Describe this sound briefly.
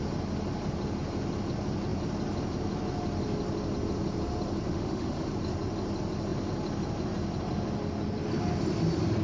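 Caterpillar C13 ACERT diesel engine of a 2009 NABI 416.15 transit bus running steadily under way, driving through a ZF Ecomat six-speed automatic.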